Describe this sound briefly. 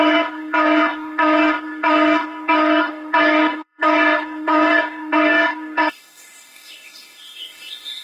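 Phone alarm going off.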